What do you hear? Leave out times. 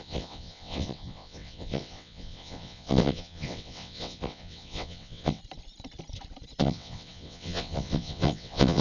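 Wooden paddle strokes and water splashing and slapping against a small paddled boat, heard close up at water level, with many sharp knocks and taps.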